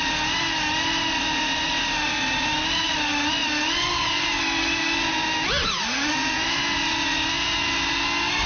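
Whine of a GEPRC Cinelog 35 cinewhoop's brushless motors and ducted propellers, recorded on the drone itself, its pitch wavering as the throttle changes. About six seconds in the pitch swoops sharply up, then down and back.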